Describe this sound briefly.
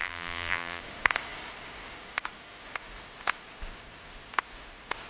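Scattered sharp clicks and ticks, about a dozen at irregular intervals, over a low rumble.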